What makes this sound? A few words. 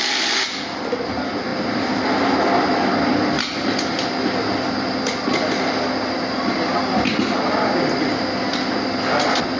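pneumatic screwdriver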